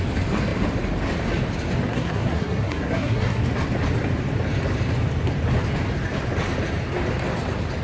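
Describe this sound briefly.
Freight cars (tank cars and covered hoppers) rolling past: a steady rumble of steel wheels on the rails, with the clatter of wheels passing over rail joints.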